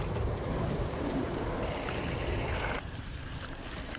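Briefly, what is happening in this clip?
Wind noise on the action camera's microphone during a mountain-bike ride.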